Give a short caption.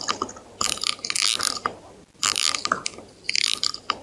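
Computer keyboard keys and mouse clicks tapping in short, irregular clusters while a URL is typed into a browser address bar.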